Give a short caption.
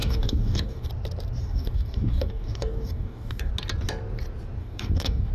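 Irregular metallic clinks and clicks of a steel socket being fitted onto and off the wheel bolts of an alloy car wheel by hand, over a steady low rumble.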